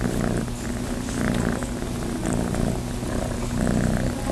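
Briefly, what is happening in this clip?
Tabby kitten purring steadily, right up close, while it nuzzles in looking to nurse.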